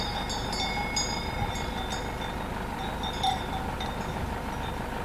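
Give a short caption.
Small metal bells on grazing animals tinkling irregularly in short clusters, over a steady low rumble.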